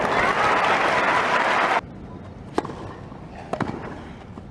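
Tennis crowd applauding and cheering a won point, cut off abruptly after about two seconds. Then a rally: three or four sharp racket strikes on the ball, about a second apart.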